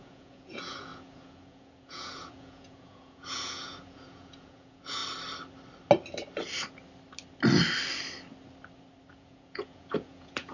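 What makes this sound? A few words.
breathing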